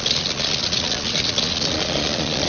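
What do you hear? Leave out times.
Piston radial engines of WWII fighters, a Japanese Zero among them, running at idle on the ground with a steady low drone.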